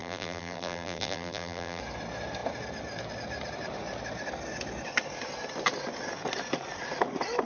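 Hard plastic wheels of a child's battery-powered ride-on toy motorcycle rolling over rough, gritty concrete: a steady rolling rumble with scattered clicks and crunches from grit under the wheels.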